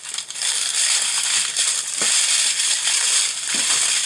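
Thin plastic crinkling in irregular crackles as the clear film over a diamond-painting canvas and small plastic bags of resin drills are handled.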